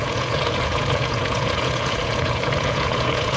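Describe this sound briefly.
Steady low hum with an even hiss over it: a pot of chicken, sausage and diced tomatoes sizzling gently on a hot stovetop.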